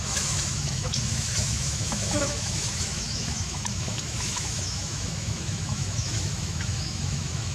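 Scattered short, high, falling chirps and squeaks from small animals, with a few clicks, over a steady low rumble.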